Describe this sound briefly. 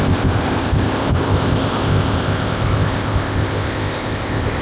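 Wind buffeting the microphone over a steady wash of ocean surf.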